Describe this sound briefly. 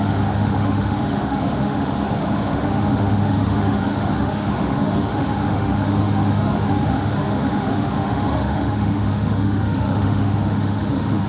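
Airliner cabin noise during the landing approach: the engines droning steadily, a low hum with a faint high whine above it.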